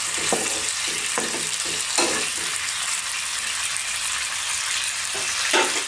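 Chicken, onion and tomato sizzling steadily in sauce in a hot pan while a perforated steel spatula stirs them, knocking against the pan four times.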